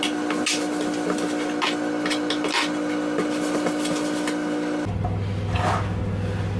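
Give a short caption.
Baking prep on a kitchen worktop: a few sharp knocks and taps as bread rolls are shaped by hand and set into a metal muffin tin, over a steady hum.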